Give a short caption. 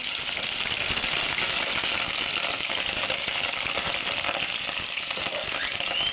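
Sliced onions sizzling in hot mustard oil in an aluminium pot, stirred with a slotted steel spoon that scrapes and taps the pot.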